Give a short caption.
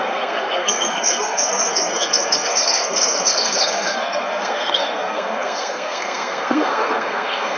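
Outdoor bush ambience.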